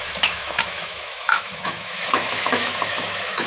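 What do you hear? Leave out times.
Tomato puree sizzling as it hits hot mustard oil and fried spices in a steel kadhai, while a steel spatula stirs it in, scraping and clicking against the pan now and then.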